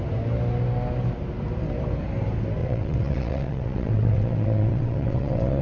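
Motor vehicle engine running with a low hum that swells twice, over outdoor street noise.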